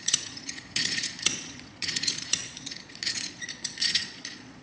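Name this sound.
clatter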